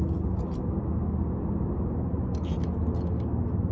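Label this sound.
climbing gear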